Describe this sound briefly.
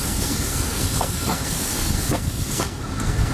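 Steam-hauled heritage train running along the line, wheels clicking over the rail joints over a steady rumble.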